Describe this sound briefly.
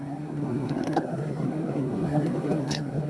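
Steady rumble of wind and road noise on the microphone of an action camera riding in a pack of road bicycles climbing a hill.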